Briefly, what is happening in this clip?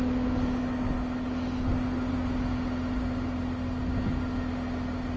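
A truck engine running at a steady speed, a held low hum over a rumble.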